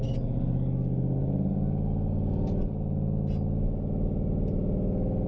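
Turbocharged Ford Mustang V8 running at a steady cruise, heard from inside the cabin, with no hard pull.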